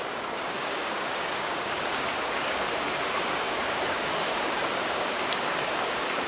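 River water rushing steadily over stones in a shallow riffle.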